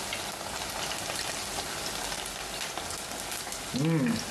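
Cod fritters in thin batter frying in hot oil in a pan, a steady sizzle full of small crackles. A person makes a brief vocal sound about four seconds in.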